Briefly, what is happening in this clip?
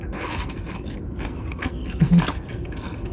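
A person chewing fried food close to the microphone: soft crunches and wet mouth clicks throughout.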